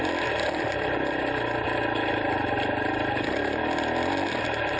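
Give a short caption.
Honda XR250R dirt bike's single-cylinder four-stroke engine running under load on a trail ride, its revs rising and falling with the throttle.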